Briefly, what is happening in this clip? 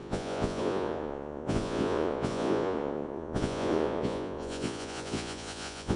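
A 49-shot 500 g firework cake firing: a rapid, near-continuous string of launch thumps and bursting cracks over a constant hissing wash.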